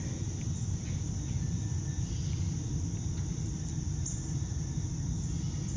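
Outdoor ambience: a steady high chirring of crickets or similar insects over a low, steady rumble, with a few faint clicks.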